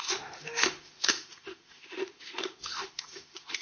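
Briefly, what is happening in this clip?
Ice being bitten and chewed close to the microphone: a rapid, irregular run of sharp crunches.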